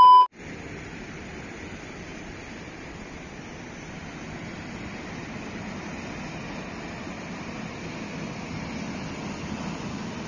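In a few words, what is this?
beep, surf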